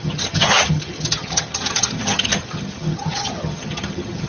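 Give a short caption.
Hand saddle-stitching of veg-tan leather.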